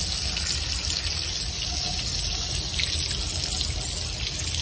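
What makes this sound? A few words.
running water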